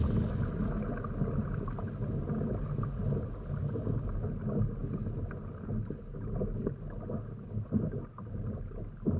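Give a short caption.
Water rushing and slapping against the polyethylene hulls of a Hobie Tandem Island trimaran sailing under way, with many irregular splashes and knocks.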